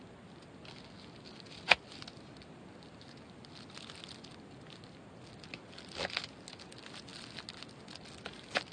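Kitchen knife cutting a Japanese long onion (negi) on a small wooden cutting board: a few sharp, faint clicks as the blade goes through and meets the board, with soft crinkling of a plastic bag.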